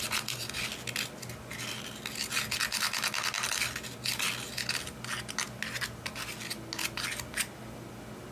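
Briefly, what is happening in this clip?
Pressed eyeshadow being scraped and crumbled out of its compact pan with a small tool.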